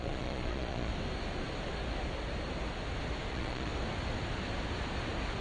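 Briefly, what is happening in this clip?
Steady, loud roar of Niagara Falls' falling water.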